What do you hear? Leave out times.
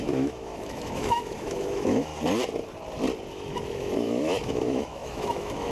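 Off-road dirt bike engine working hard through a wooded trail, the revs rising and falling again and again as the throttle is opened and chopped.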